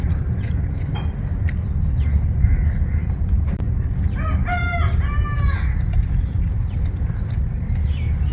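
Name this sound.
rooster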